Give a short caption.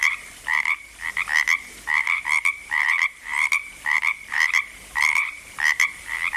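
Pacific chorus frogs (Pacific tree frogs) calling.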